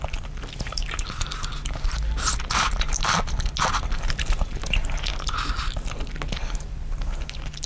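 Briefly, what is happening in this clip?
A person eating close to the microphone: chewing and biting, with scattered crunches and short clicks throughout.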